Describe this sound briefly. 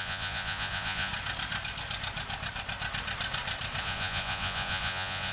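John Deere 830 two-cylinder diesel tractor working under load, pulling a drag harrow, its engine giving a steady, rapid popping beat.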